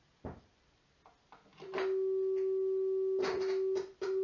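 A click, then a steady pure test tone from the Barbetta Model 3200 amplifier's speaker comes on about two seconds in. Near the end it crackles and cuts out twice as the plug is worked in the input jack: the dirty, intermittent input jack dropping the signal.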